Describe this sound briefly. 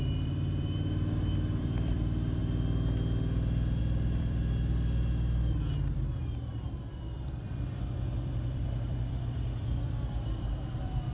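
Small-block ZZ4 5.7-litre V8 of a 1995 Chevrolet Cheyenne pickup running under way, heard from inside the cab, with a thin whine riding on it that rises and falls with engine speed. The owner puts the whine down to the power steering pump, which he expects to replace.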